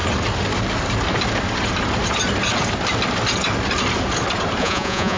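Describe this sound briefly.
A 1924 narrow-gauge steam locomotive running along 610 mm gauge track, heard from close behind its cab: a steady, loud running clatter of wheels and motion over a low drone, with light irregular clicks.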